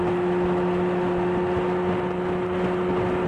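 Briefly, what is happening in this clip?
A 1986 Yamaha 30 HP two-stroke outboard pushing a small aluminum jon boat, running steadily at speed.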